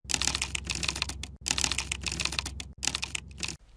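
Fast typing on a computer keyboard: rapid clicking keystrokes in three runs with short breaks, over a low hum, stopping just before the end.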